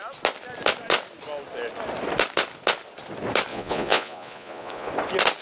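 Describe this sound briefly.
Firecrackers exploding.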